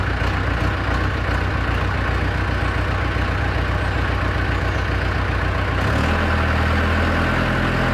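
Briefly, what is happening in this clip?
Lovol M504 farm loader's diesel engine idling just after start-up, running through its newly fitted upright exhaust and silencer.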